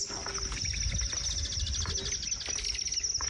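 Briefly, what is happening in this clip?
Birds chirping and calling over a steady, high-pitched insect trill.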